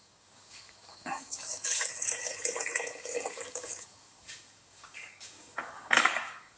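Water poured from an electric kettle into an aluminium pressure cooker of chopped vegetables, splashing and filling for about three seconds. A short clatter near the end.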